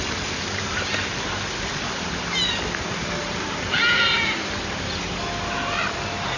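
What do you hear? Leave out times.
Birds calling in an aviary.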